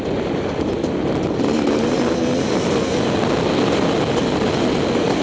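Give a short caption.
Enduro dirt bike engine revving up and down as it is ridden along a trail, its pitch rising and falling constantly with the throttle.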